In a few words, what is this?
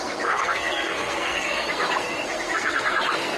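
frog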